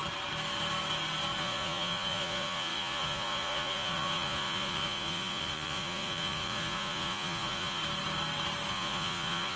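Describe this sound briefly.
Wood lathe running steadily at speed with a constant high whine while a pen blank is polished with abrasive paste on a cloth.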